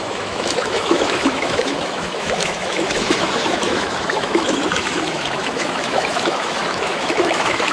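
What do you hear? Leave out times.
Shallow, fast stream rushing and gurgling over rocks close by, steady throughout.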